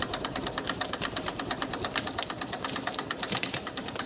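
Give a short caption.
A 1973 Yugoslav-made tractor's diesel engine idling, its exhaust chugging out of the open vertical stack in fast, even beats.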